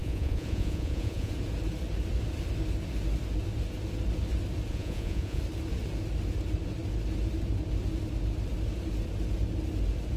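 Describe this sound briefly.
Inside the cab of a camper van driving at motorway speed in heavy rain: a steady engine and road rumble with a low drone, under the hiss of tyre spray and rain on the windscreen.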